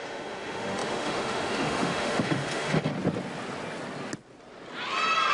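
Arena crowd hubbub during a gymnastics vault, with a few thuds from the run-up, springboard and vaulting table. A single sharp impact comes at the landing, about four seconds in, and crowd cheering swells near the end.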